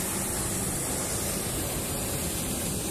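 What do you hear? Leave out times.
Steady, loud rushing noise of an airport apron, unchanging throughout, with faint steady hum lines in it; the cargo door being swung shut makes no distinct thud or latch click above it.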